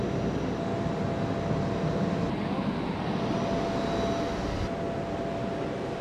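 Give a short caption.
Airliner's jet turbine running on the ramp: a steady roar with a faint high whine.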